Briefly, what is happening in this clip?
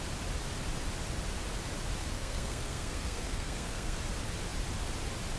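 Steady white noise: an even hiss with no breaks or changes.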